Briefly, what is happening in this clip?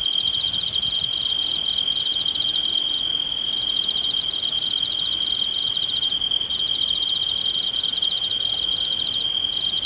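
Chorus of crickets and other insects chirring steadily: one unbroken high trill with several fast-pulsing trills layered over it.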